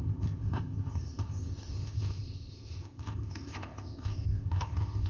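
Small clicks and light taps from hands handling a car amplifier circuit board and its RCA plugs, over a low rumble that swells and fades irregularly.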